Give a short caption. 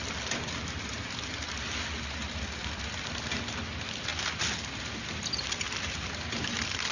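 Vegetable flow-wrap packaging machine running: a steady low mechanical hum with irregular clicks and clacks from its moving parts.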